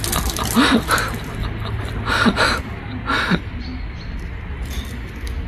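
Mother cat giving three short, soft calls: one about half a second in, then two more close together a little later.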